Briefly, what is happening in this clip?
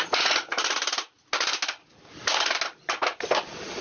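A run of sharp knocks and clicks over scraping noise, broken by a few short quiet gaps.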